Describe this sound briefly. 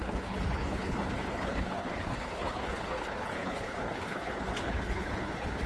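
Scania dump truck's DC13 straight-six diesel idling steadily with a low, even hum.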